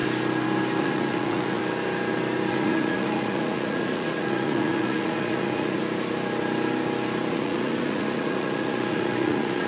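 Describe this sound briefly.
Hardy Navigator motor boat's engine running steadily under way, heard from inside the cabin.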